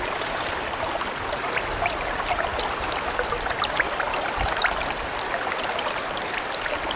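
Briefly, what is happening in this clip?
Shallow river running over a riffle, a steady rush of water.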